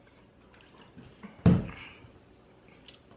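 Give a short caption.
A person drinking straight from a plastic juice bottle: a few quiet swallows and liquid sounds.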